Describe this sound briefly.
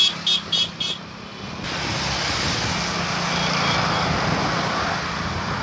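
Road and traffic noise heard from a moving vehicle, with wind on the microphone.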